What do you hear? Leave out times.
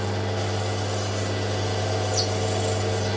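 Lapidary grinding machine running with a steady electric-motor hum while a piece of opal potch is ground on its wet wheel for shaping. A grinding hiss rises and falls as the stone is worked against the wheel.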